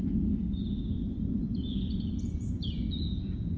Oud-Heverlee, Belgium - Meerdaalbos
Into the huge forest called Meerdaalbos, the European Robin singing, and planes takeoffs.